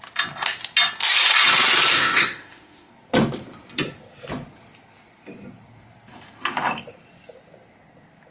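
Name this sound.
impact driver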